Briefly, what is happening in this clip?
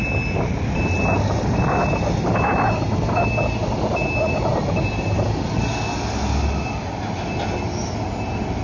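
Heavy diesel engines of a Komatsu HD465 rigid dump truck and PC1250 excavator running steadily, with a few knocks.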